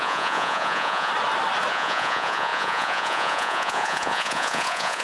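Studio audience laughing loudly and steadily after a fluffed line, with clapping joining in toward the end.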